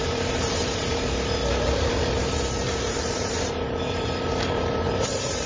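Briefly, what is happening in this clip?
Gravity-feed paint spray gun hissing with compressed air.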